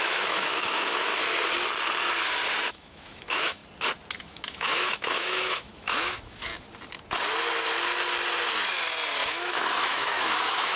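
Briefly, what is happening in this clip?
Battery-powered Black & Decker Alligator lopper chainsaw cutting through dead branches: the chain motor runs in bursts.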